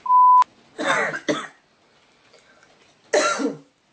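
A short, loud steady beep, then a woman coughing and clearing her throat in two bouts, about a second in and again near the end; her throat is dry from talking.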